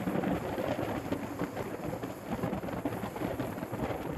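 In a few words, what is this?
wind noise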